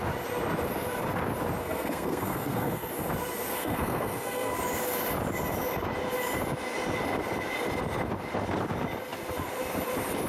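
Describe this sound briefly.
Passenger train running along the track, heard at an open carriage window: a steady rush of wheel-on-rail noise with a faint whine held through it.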